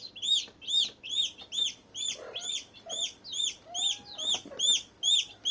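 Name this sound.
chick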